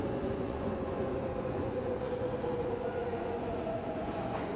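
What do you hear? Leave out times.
A New York City subway train pulls into the station.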